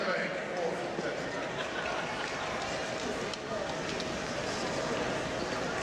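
Steady hubbub of many voices in a gym hall, with roller skates rolling and clacking on the floor between jams.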